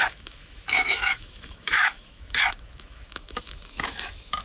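Cutlery scraping on a dish in short, irregular strokes, about five in all, as fried potatoes are scooped up and eaten.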